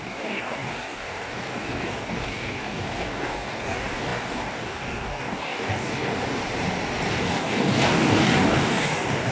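Sea waves washing steadily, with a louder surge about seven and a half seconds in.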